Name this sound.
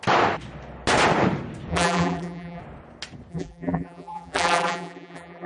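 rifle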